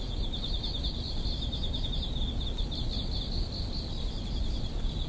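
Crickets chirping: a steady, fast-pulsing high trill with a faint low rumble beneath.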